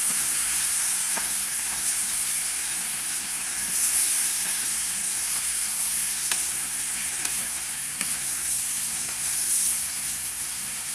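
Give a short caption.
Shell-on shrimp sizzling as they fry in a nonstick pan, stirred with a wooden spatula.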